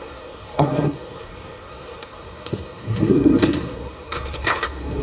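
Kitchen handling sounds as jars and utensils are moved on a countertop: a sharp knock about half a second in, then a run of quick clicks and clinks near the end.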